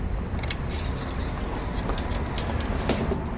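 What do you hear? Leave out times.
Thin repair tissue being trimmed away around the edge of a paper envelope: a few scattered, irregular snips and ticks. Under them runs a steady low rumble.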